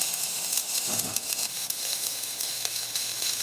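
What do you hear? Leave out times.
Electric arc welding on the steel hull plate overhead.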